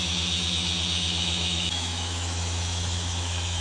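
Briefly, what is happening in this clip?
Corded machine polisher running steadily on car paintwork, a steady motor hum with a fast vibration, as the paint is machine-polished to correct wash marring.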